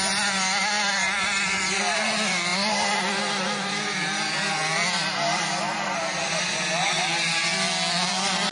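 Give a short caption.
Small youth motocross bikes revving, their engine pitch rising and falling as they ride past on the dirt track.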